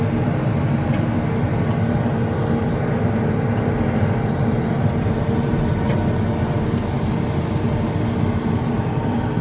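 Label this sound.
tractor engine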